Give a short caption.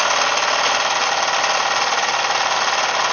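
Wilesco D16 toy steam engine running steadily, a fast, even mechanical clatter from the piston and flywheel.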